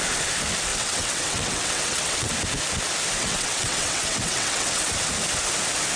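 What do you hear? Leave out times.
Heavy downpour driven by strong wind, with the wind buffeting the microphone. A steady, loud wash of rain and wind noise.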